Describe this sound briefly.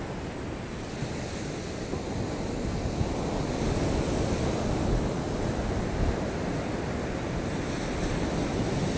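Sea surf breaking and washing up a sandy beach.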